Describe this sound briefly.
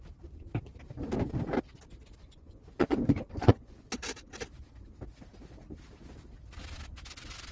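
Cloth wiping and rubbing over surfaces.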